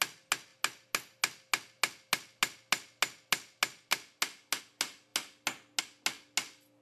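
Ball-peen hammer striking a brass hinge laid on the steel anvil of a bench vise: a steady run of sharp metallic blows, about three and a half a second, that stops about six and a half seconds in. The blows peen the hinge's edge to thin it and move the metal.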